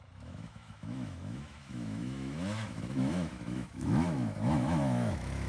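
Dirt bike engine revving up and down in repeated throttle bursts as the bike climbs a muddy trail toward the listener and passes close by, growing louder through the second half.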